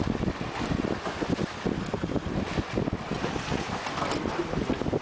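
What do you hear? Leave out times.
Wind buffeting the microphone in gusts over the rush of water past the hulls of a Crowther Buccaneer 24 trimaran under sail.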